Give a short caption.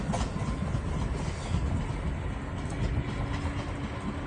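Trains moving through a station.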